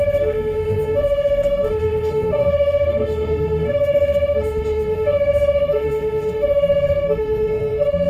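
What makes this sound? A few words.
siren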